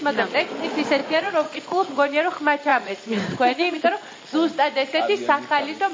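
A woman talking in Georgian, in a lively, fast-changing voice.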